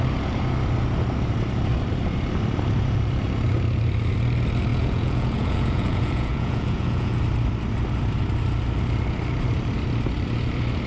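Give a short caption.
Quad bike engine running steadily while riding over sand at an even speed, a constant low engine drone under a wide rushing noise.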